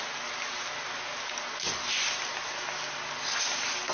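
Sheet of paper being handled on a paper-covered table: light rustling, with a sharp tap about halfway through and two more near the end.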